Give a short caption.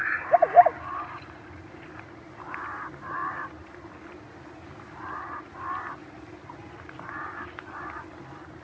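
Zebra calling.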